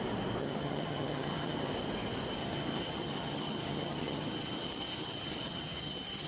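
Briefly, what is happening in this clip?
Steel train wheels squealing on the rails over the rumble of a train running. A single high, steady squeal holds for most of the time.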